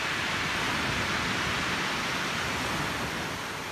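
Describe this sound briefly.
Small waves breaking and washing up a shingle beach.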